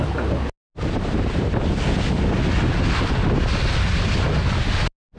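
Wind buffeting the microphone over a tour boat's motor running and choppy lake water rushing and splashing along the hull. The sound drops out to silence twice, briefly: about half a second in and near the end.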